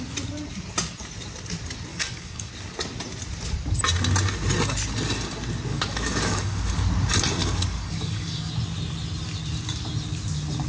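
Metal shovel digging and turning over loose garden soil: scraping crunches and a few sharp clicks as the blade cuts into the earth, busiest in the middle.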